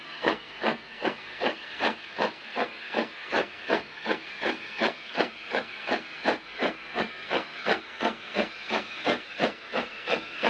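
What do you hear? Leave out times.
Steam locomotive working hard uphill.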